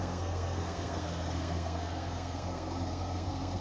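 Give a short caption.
Belarus 510 tractor's diesel engine running steadily under load, driving a wheat thresher whose drum and fan whir as it threshes wheat, with a constant low hum under the machine noise.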